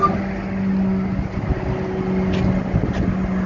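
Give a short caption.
Utility bucket truck running while its hydraulic outriggers are worked from the rear controls.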